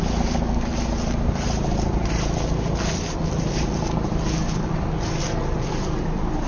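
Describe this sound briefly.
Busy park ambience: a steady low city-traffic rumble under indistinct voices of passers-by.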